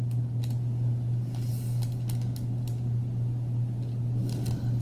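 Knife cutting soft dough on parchment paper: scattered light clicks and scrapes of the blade on the paper, over a steady low hum.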